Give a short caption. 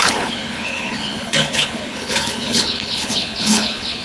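Ducks quacking in repeated short bursts.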